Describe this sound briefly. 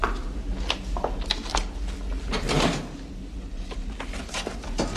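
A metal pass-through tray in a cell's glass wall being slid and handled: a run of clicks and clacks.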